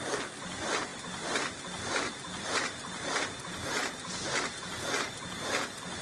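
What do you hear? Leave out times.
GUR-iS PSR-900 bag-making machine running.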